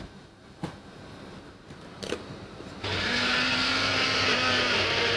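Personal bullet-style blender, its cup set upside down on the motor base, starting about two and a half seconds in and running steadily as it blends chopped shiso leaves and olive oil into a thick puree. Before it starts there are a couple of sharp clicks as the blade lid is fitted and the cup is seated on the base.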